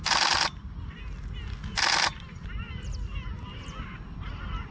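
A flock of gulls calling in the distance, many overlapping short calls that thicken after the first couple of seconds. Two loud, short bursts of noise cut in over them, about a second and a half apart.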